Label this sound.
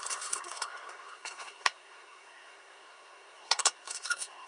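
food packaging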